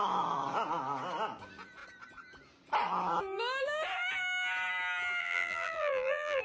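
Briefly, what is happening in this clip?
Huskies vocalizing: a wavering, warbling "talking" call.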